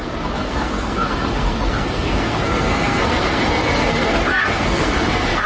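Short, harsh bird calls, one right at the start and two close together near the end, with a few fainter calls between, over a steady background hiss.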